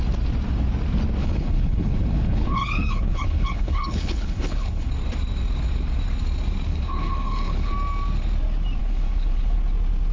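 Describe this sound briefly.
A vehicle on the road, its engine and road noise making a steady low rumble.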